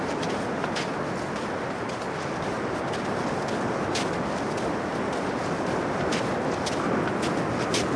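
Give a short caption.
Steady rushing outdoor noise, with many faint, short clicks scattered through it.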